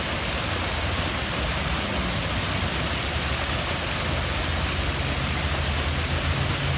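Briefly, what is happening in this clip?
Small waterfall cascading over rocks: a steady, full rushing of falling water.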